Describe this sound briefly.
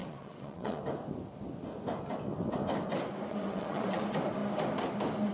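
Class 483 electric train, ex-London Underground tube stock, running past on the pier railway, its wheels clicking over the rail joints.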